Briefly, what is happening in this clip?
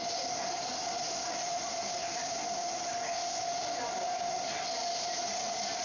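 Cabin of a Kawasaki-CRRC Sifang C151C MRT train running through the tunnel: steady running noise with a steady whine throughout.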